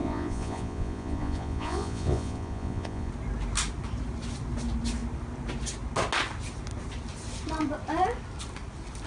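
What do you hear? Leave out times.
Nerf blaster firing foam darts.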